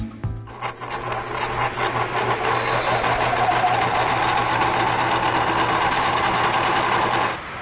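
Sewing machine stitching at speed: a fast, even rattle of needle strokes over a steady motor hum. It starts about half a second in and cuts off abruptly near the end.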